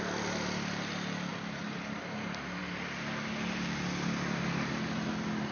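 A motor vehicle's engine running steadily nearby, with a low hum.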